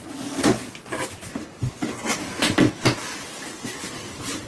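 Rummaging in a cardboard shipping box, with a string of short scrapes, knocks and rustles as hands reach in and move the packed skeins of yarn against the cardboard.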